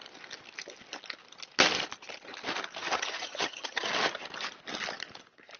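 Plastic courier mailer bag crinkling and rustling in uneven bursts as it is handled and opened by hand, the loudest burst about one and a half seconds in; near the end the plastic-wrapped package inside is pulled out.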